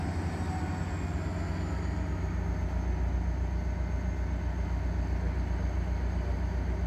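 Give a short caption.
Caltrain F40PH-2 diesel locomotive running with a steady low rumble as the train slows to a stop at the platform.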